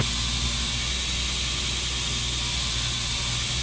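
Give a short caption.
A few light clicks and knocks of a steel rule and a marker on a metal saw table.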